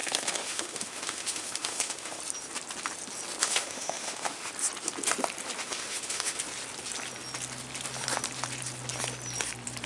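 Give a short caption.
Newspaper crinkling and rustling under the paws of young rough collie puppies as they crawl about and feed, with many small clicks and crackles throughout.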